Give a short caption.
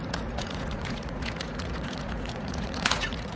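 Clear plastic packaging bag crinkling and crackling as hands work the item out of it.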